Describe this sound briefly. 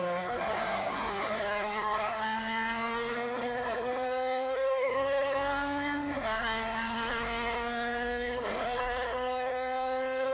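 2008 Honda Civic Si race car's four-cylinder engine at racing pace, heard from inside the car. The pitch climbs steadily under full throttle.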